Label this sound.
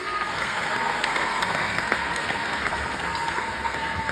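audience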